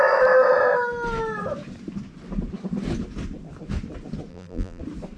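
A rooster crowing: one long call, already under way, that holds and then drops in pitch as it ends about one and a half seconds in, followed by faint scattered knocks and rustling.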